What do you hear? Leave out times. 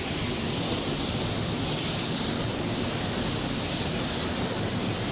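3M Performance gravity-feed spray gun with a 1.2 mm tip hissing steadily as compressed air atomises and sprays a coat of grey sealer onto a car fender.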